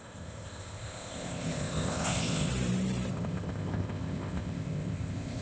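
Motorcycle engine running as a motorcycle rides toward the camera, growing louder over the first two seconds and then holding steady.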